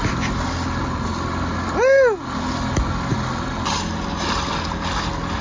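Yamaha outboard motor running steadily, pushing a dinghy along, with wind and water noise. About one and a half seconds in comes one short person's vocal sound that rises and falls in pitch.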